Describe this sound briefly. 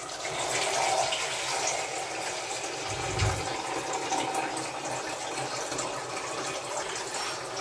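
Kitchen mixer tap running steadily into the top reservoir of a plastic Brita filter jug, filling it with tap water.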